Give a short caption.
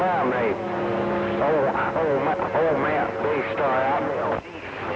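A distant station's voice heard over a CB radio's receiver, indistinct.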